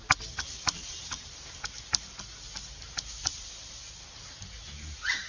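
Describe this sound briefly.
Scattered sharp clicks and crackles of dry leaf litter as monkeys move about.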